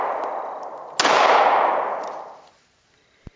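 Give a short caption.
9mm pistol shots from a Glock 43.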